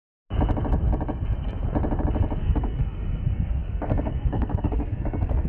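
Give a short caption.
Helicopter rotor noise in separate cuts. First a CH-53E Super Stallion hovering low, its rotor wash buffeting the microphone like strong wind.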